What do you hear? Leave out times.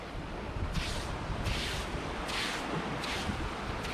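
Surf and wind buffeting the microphone.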